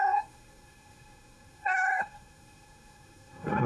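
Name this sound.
cat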